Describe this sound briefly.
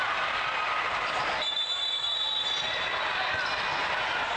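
Volleyball rallies in a large indoor hall: repeated short, high sneaker squeaks on the court and the ball being struck, over a steady din of spectators' and players' voices.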